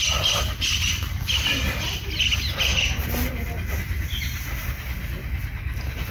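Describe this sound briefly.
A busy chorus of small birds chirping and twittering.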